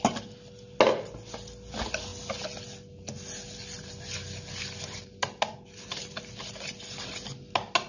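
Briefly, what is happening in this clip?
Semolina and sugar batter being stirred by hand in a bowl with a little water, with irregular scraping and repeated knocks against the bowl.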